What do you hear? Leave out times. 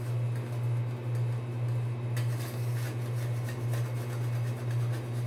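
Two metal spatulas chopping, tapping and scraping ice-cream mix on a stainless-steel cold plate, with scattered sharp clinks of steel on steel as the mix is worked while it freezes. A steady low hum runs underneath and is the loudest sound.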